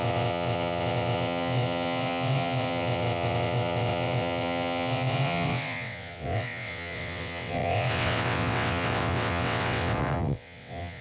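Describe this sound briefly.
Sachs-Dolmar 51 cc two-stroke chainsaw running hard in rock-hard red box eucalyptus.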